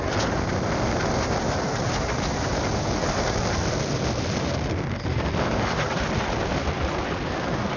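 Steady rush of wind over the microphone with the road noise of a Ford pickup driving on a dirt road.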